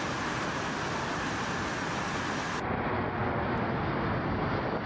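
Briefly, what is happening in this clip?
Steady loud jet engine noise from a C-17 Globemaster III's four turbofans.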